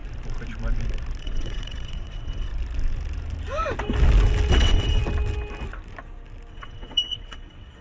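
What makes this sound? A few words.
siren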